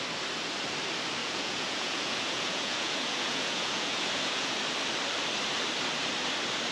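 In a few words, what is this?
waterfall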